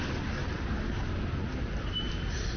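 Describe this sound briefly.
Steady noise of heavy rain on a wet street, with wind buffeting the microphone as a low rumble.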